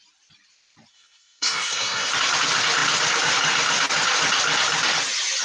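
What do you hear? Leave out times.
Chicken pieces sizzling loudly in hot oil and their own released fat as the frying pan is shaken over the burner.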